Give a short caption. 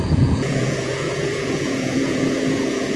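Kawasaki 7000-series metro train pulling out of the station.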